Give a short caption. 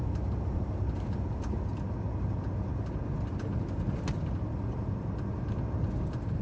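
Semi truck's engine and road noise heard inside the cab while driving, a steady low rumble.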